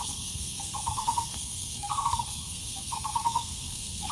獅頭坪大橋, Emei Township - Birds and cicadas
Birds and cicadas, traffic sound, Zoom H2n MS+XY